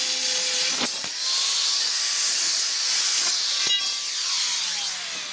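Angle grinder with a thin cutting wheel cutting through steel square tube, a loud high-pitched grinding. About three and a half seconds in it is switched off and its pitch falls steadily as the disc spins down.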